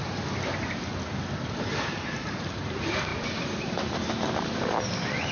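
Steady outdoor background noise with faint, short bird chirps and a couple of sharp clicks about four and five seconds in.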